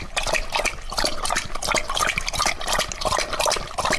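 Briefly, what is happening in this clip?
A cat lapping liquid from a small ceramic bowl.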